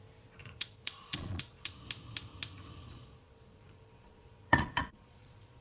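Ice-cream packaging being handled: a quick run of about seven sharp clicks, then two knocks close together about four and a half seconds in.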